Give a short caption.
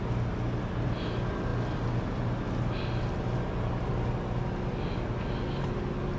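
Steady low hum of kitchen machinery.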